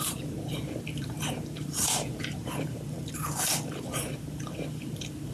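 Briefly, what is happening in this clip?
Bites and chewing of crisp raw apple slices: about six short, sharp crunches at uneven intervals.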